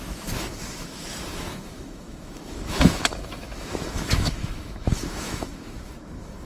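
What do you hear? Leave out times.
Rustling of winter clothing and scattered knocks as a person shifts about beside a hole in lake ice.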